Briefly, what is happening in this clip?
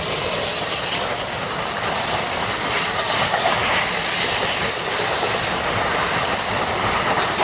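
Commuter train of double-deck passenger coaches, in NJ Transit livery, passing close by.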